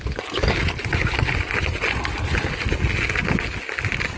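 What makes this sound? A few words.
wind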